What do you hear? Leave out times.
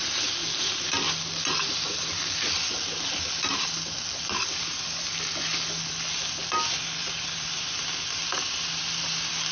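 Diced fatty pork sizzling as it fries in a nonstick pan.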